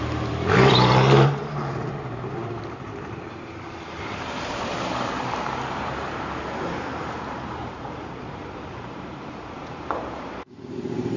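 A modified car's engine and exhaust, running steadily, then revved hard for under a second about half a second in. Road and traffic noise follows as cars drive by, then it cuts off abruptly near the end and another engine comes in.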